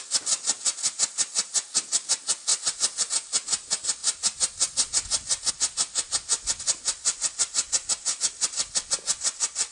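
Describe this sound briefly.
Zena Disco Flash White, a category 2 strobe firework, burning.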